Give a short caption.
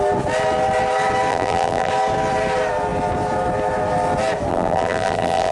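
Steam locomotive whistle sounding several tones at once in a long blast.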